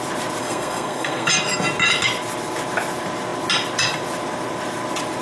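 Cloth rag wiping hot wax off a freshly waxed forged steel bracket: a few short scraping rubs and light metallic clinks over a steady hiss.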